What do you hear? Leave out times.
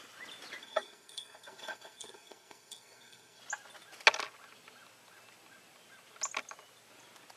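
A blue jay pecking at cookie crumbs and peanuts on a windowsill: irregular sharp taps and clicks of its beak.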